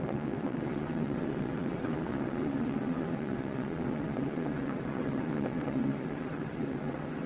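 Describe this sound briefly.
Cabin noise inside a Boeing 747-8 taxiing just after landing.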